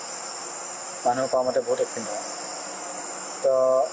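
Crickets chirping in a steady high trill, with a voice breaking in twice briefly, once a little after a second in and again with a short held sound near the end.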